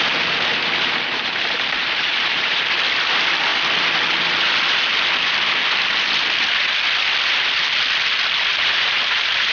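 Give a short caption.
Steady, heavy rain falling, an even hiss.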